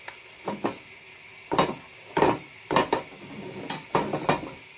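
Kitchen utensils and dishes clattering at the counter while pancakes are made: a run of irregular knocks and clinks, several in quick succession, over about four seconds.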